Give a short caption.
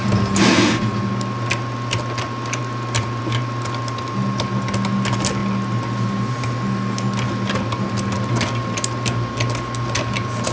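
Small electric motors of a LEGO Mindstorms EV3 build whirring.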